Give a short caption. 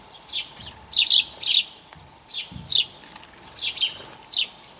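A small bird chirping over and over.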